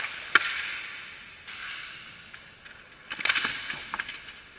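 Hockey skates scraping and hissing across the ice twice, with sharp clacks of sticks and puck: one loud crack about half a second in and a quick flurry of clacks a little past the middle.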